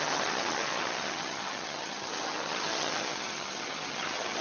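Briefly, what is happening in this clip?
Ocean surf breaking and washing up a sandy beach.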